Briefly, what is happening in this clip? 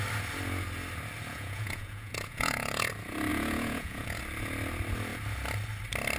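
Dirt bike engine revving up and down as it is ridden along a rough trail, heard from on the bike itself.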